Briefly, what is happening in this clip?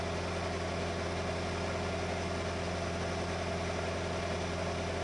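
Truck's diesel engine idling with a steady, unchanging low hum.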